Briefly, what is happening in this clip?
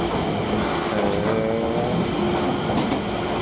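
Former Seibu electric train running along the line, heard from the driver's cab: a steady rumble of wheels on the rails with clickety-clack of the rail joints, and a steady electric motor hum whose pitch shifts in small steps.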